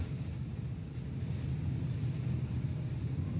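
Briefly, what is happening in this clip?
Stagecoach single-decker bus 21257 (YJ09 FWE) under way, heard from inside the saloon: a steady engine and road drone, with a faint whine that comes and goes and a few short knocks and rattles.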